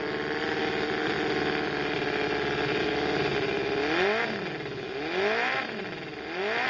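Miniature model engine running steadily, then revved three times by hand on the throttle, its pitch rising and falling with each blip.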